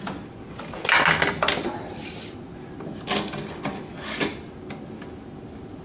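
Handling clatter from a folding solar panel's frame and support legs being swung out and set: a sharp click right at the start, a louder burst of clattering about a second in, then two more clicks around three and four seconds in.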